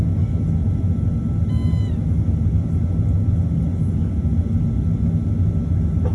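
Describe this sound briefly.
Steady low rumble of a Boeing 737-900's CFM56 turbofan engines at idle, heard inside the cabin.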